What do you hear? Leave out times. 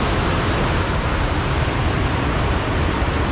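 A steady, loud rushing noise with no breaks, heaviest in the low end.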